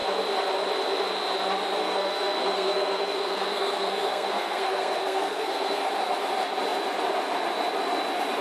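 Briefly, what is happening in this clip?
Corn puff snack extrusion line machinery running steadily, with a thin high whine over a continuous mechanical hum.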